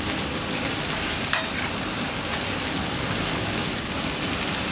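Steady hissing of a commercial kitchen range: a gas burner flame going full under an aluminium frying pan as a chef's spoon of oil goes in to heat. A single light metal knock about one and a half seconds in.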